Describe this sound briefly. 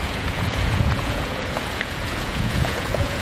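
Fountain water splashing steadily into a reflecting pool, with wind buffeting the microphone in uneven gusts.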